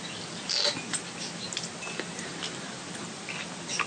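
Half an orange squeezed by hand, giving faint wet squishing sounds as the pulp is crushed, with one brief louder noise a little under a second in.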